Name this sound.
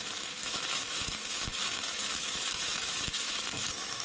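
welder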